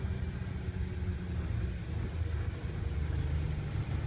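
Bus engine and road noise heard from inside the passenger cabin of a moving bus: a steady low rumble.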